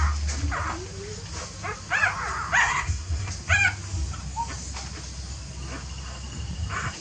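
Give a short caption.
Newborn puppies whimpering.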